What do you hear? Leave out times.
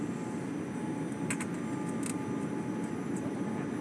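Steady airliner cabin noise from inside the cabin during descent: engines and rushing air.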